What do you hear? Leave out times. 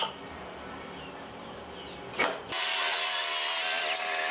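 Light knocks and clicks as the parts of a wooden bench vise are handled.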